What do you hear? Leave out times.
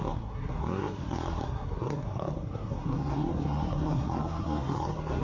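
Off-road racing motorcycles revving and passing on a dirt trail, several engines overlapping, their pitch rising and falling as riders work the throttle.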